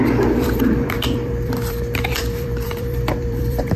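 Baseball trading cards handled by hand: card stock rustling as they are flipped through during the first second, then light clicks and taps as cards are laid down on a wooden table, over a faint steady hum.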